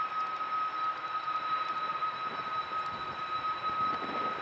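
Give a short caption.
Union Pacific diesel-electric locomotive working hard as it slowly hauls a long, heavy freight train up a steep grade: a steady engine roar with a constant high whine over it.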